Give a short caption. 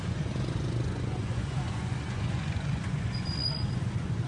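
Heavy motorbike and scooter traffic: many small engines running together in a steady low rumble, with a few short horn toots.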